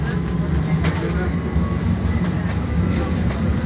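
Tram running, heard from inside a crowded passenger car: a steady low rumble of the car on the rails.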